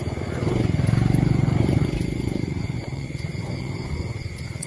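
A dog's low, rapidly pulsing rumble. It swells about a second in and eases off after a couple of seconds.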